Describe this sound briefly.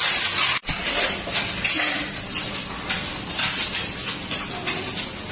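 An egg frying in oil on a flat iron tawa.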